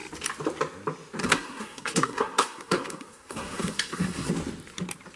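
Irregular knocks, clicks and scrapes of people moving about on a floor strewn with debris.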